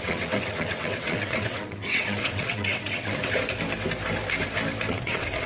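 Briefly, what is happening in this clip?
Wire whisk beating a runny egg, sugar, oil and yogurt batter in a wooden bowl: a fast, steady run of tapping clicks as the wires strike the bowl and slap the liquid.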